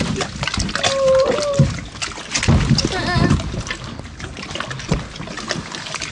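Knocks and thumps from a big flathead catfish being handled on the carpeted deck of an aluminum jon boat while it is worked off the hook, the loudest thumps about two and a half seconds in. A short hum-like voice sounds about a second in.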